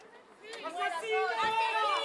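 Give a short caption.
A crowd shouting, many raised voices overlapping at once.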